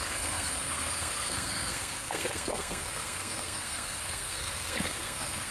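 Steady outdoor background noise beside a slow river, with a low rumble underneath. A few faint short clicks come about two and a half seconds in and again near five seconds.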